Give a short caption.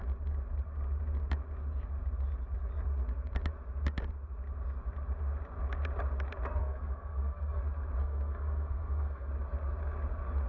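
Wind buffeting the microphone of a bike-mounted action camera on a moving road bike, a steady low rumble over tyre and road noise, with scattered sharp clicks and knocks from bumps in the road.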